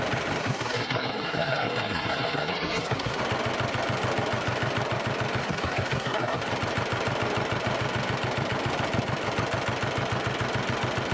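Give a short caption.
1949 John Deere BW tractor's two-cylinder engine running steadily under way, with a rapid, continuous firing beat.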